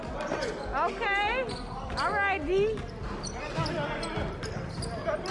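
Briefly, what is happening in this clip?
A basketball bouncing on a hardwood gym court, with sneakers squeaking and players' distant shouts, echoing in a large hall.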